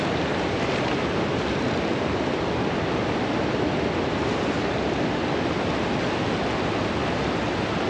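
Steady rushing of river water, an even, unbroken noise.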